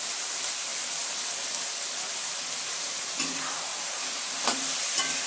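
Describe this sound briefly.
Cut turkey berries frying with tomatoes and onions in hot oil: steady sizzling, with a spoon stirring and clacking against the pan a few times.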